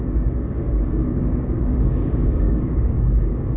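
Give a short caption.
A car's engine and road noise heard from inside the cabin while driving: a steady low rumble with a faint engine hum.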